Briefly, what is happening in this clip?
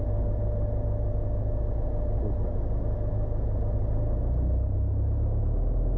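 Piper Archer's engine and propeller droning steadily, heard inside the cabin at taxi power.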